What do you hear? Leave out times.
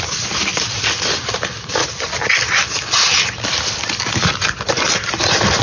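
A cardboard shipping box being cut open and unpacked by hand.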